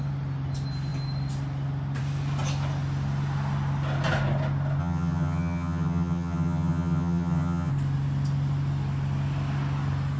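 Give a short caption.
Enviro 200 single-deck bus running under way, heard from inside the saloon: engine and drivetrain noise carrying a steady humming tone, the unusual sound this bus makes when accelerating.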